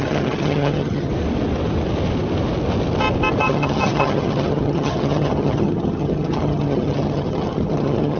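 Wind on the microphone of a moving camera, a steady low rumble. About three seconds in, a vehicle horn sounds in a quick string of short beeps lasting about a second.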